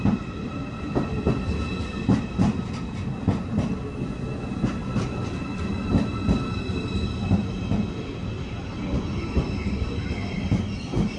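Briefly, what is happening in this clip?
ICE high-speed electric train rolling slowly into a station and braking, with a low rumble and an irregular clatter of wheels over rail joints and points. A steady high-pitched squeal sounds through most of it.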